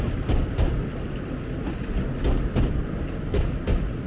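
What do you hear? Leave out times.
Nankai Koya Line electric commuter train running alongside the platform, its wheels clacking repeatedly over rail joints and points over a steady low rumble.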